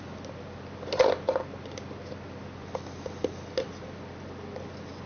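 Hard plastic clicks as a Garmin zūmo XT2 GPS is pressed into its mounting cradle, a tight fit. One sharp snap comes about a second in, then a few lighter clicks and taps.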